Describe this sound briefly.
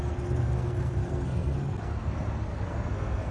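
A car engine running, its pitch rising and falling several times as it is revved.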